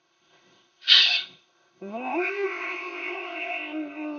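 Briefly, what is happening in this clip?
Flat-coated retriever howling.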